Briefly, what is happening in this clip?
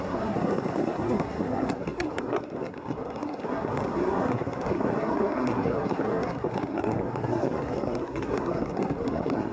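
Steady wind and road noise on the microphone of a camera mounted on a moving bicycle, with car traffic around it and a few sharp clicks or knocks.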